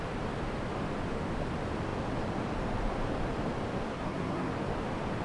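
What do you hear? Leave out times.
Wind blowing on a GoPro's microphone over the wash of distant surf.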